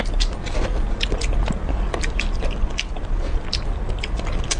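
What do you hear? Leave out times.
Close-miked eating of thick sauced noodles: slurping and chewing, with many small wet mouth clicks and smacks, over a steady low hum.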